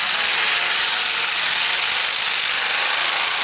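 Demolition derby pickup trucks' engines running loudly at high revs, a steady harsh din with no break.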